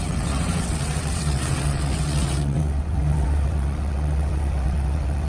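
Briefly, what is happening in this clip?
Steady drone of an engine running, with a loud hiss of hot-water spray jets washing the inside of two upturned trash bins in a bin-washing trailer.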